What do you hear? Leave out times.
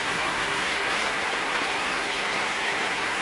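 Heavy rain falling steadily.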